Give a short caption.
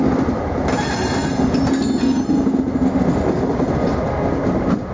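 CSX diesel locomotive passing close at low speed: the engine runs steadily and the wheels clack over rail joints, with brief high wheel squeals.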